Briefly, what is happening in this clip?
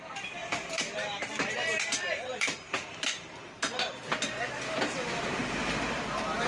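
Butcher's knife knocking and chopping against a wooden chopping block as beef is cut, a run of irregular sharp knocks, with people talking in the background.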